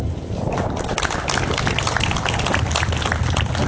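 Audience applauding, the clapping thickening over the first second, over a low rumble of wind on the microphone.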